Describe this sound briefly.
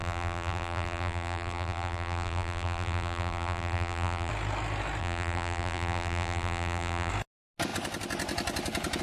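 Fiat 480 tractor's diesel engine running under load as it pulls a cultivator, with a steady low beat.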